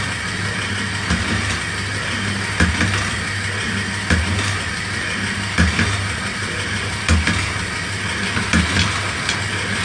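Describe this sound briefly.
Destination roll-sign unit from a Seibu 2000 series train winding its film.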